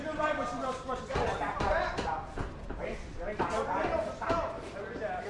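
Voices from the crowd and corners around the cage calling out and shouting during the bout.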